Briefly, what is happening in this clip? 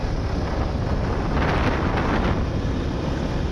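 Heavy wind buffeting the phone's microphone while riding on a moving motorcycle, a steady loud rumbling rush.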